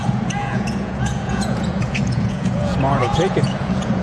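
NBA game sound: a basketball bouncing on a hardwood court in repeated short strikes, over steady arena crowd noise, with a broadcast commentator's voice.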